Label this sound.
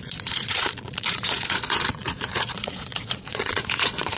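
card pack wrapper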